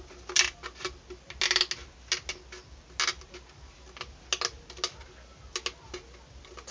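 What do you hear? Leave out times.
Scissors snipping through a thin plastic bottle: irregular sharp snips and crackles of the plastic.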